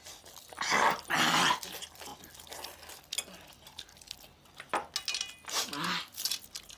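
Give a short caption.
Noisy eating of chicken curry by hand: chewing and sucking on meat and bones.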